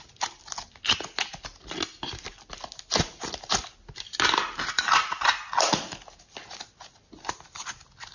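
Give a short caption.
Glossy slime being pressed, stretched and folded by hand, making sticky crackles and clicks in bursts with short pauses.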